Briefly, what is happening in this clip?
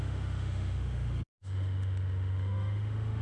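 Can-Am Commander side-by-side UTV engine running steadily while the machine drives along.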